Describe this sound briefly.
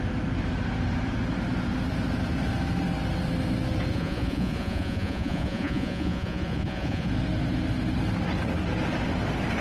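Caterpillar tracked excavator's diesel engine running as it works on demolition.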